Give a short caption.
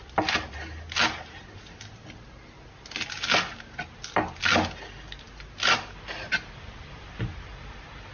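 A santoku knife chopping spring onions on a wooden cutting board: sharp knocks of the blade against the board at an irregular pace, some in quick pairs.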